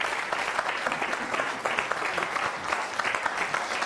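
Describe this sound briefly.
Studio audience applauding, with many hands clapping at a steady level.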